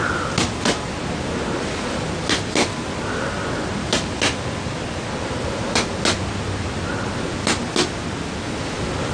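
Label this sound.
finger tapping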